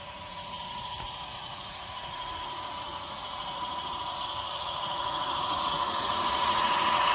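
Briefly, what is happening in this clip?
Sound decoder in an N-scale Con-Cor Pioneer Zephyr model train playing its engine sound through a small onboard speaker while the model runs.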